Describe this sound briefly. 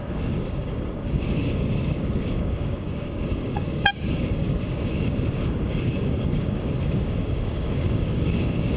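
Wind buffeting a bike-mounted camera's microphone while cycling along a highway, a steady low rumble.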